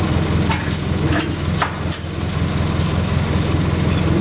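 Truck engine idling steadily, with a few short knocks about a second in.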